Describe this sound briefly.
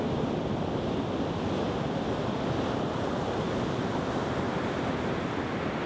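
Heavy storm surf breaking in a continuous deep rush of white water.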